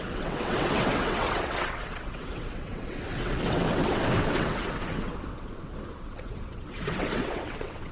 Cayeux-sur-Mer, France - The sea at Pointe du Hourdel
Sound of the sea, with waves lapping on the gravels, at pointe du Hourdel, a place where a lot of seals are sleeping.
1 November 2017